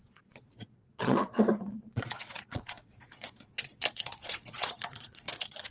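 Crinkling and tearing of packaging as a box of Panini Mosaic football trading cards and its packs are opened: a quick, irregular patter of crackles and clicks, sparse at first and busier from about a second in.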